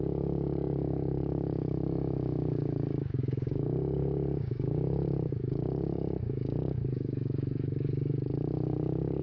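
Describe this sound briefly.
Minibike engine running under throttle, recorded close on the bike.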